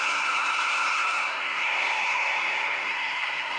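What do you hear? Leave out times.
Model-railway sound decoder playing a Class 43 HST power car's diesel engine through the model's small speaker.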